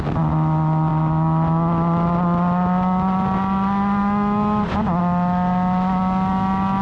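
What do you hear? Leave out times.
Formula Mazda's rotary engine at full throttle, heard on board.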